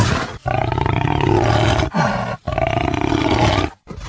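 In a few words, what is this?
jaguar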